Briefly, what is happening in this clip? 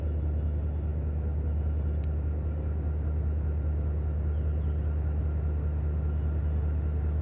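Diesel-electric locomotive's engine running with a deep, steady drone as it hauls a passenger train slowly over points.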